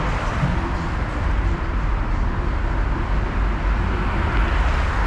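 Steady wind rumble on the microphone mixed with road traffic noise, heard while riding a bicycle along a road.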